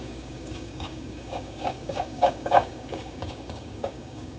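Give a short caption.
Plastic spatula scraping and tapping against the inner pot of a small electric rice cooker while garlic is stirred in it: a run of light, irregular scrapes and taps.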